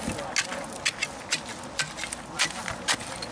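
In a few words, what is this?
ice chisel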